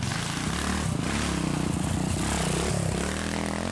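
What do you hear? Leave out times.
Enduro dirt bike engine revving hard as the bike accelerates along a dirt trail, its pitch repeatedly climbing and dropping back through gear changes.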